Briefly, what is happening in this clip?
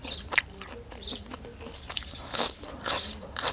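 Close-miked, open-mouthed eating of spicy Thai seafood salad.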